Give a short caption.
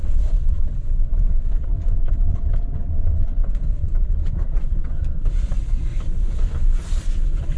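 Van driving slowly on a dirt road, heard inside the cab: a steady low rumble of engine and tyres with a faint steady hum above it and scattered small clicks and knocks.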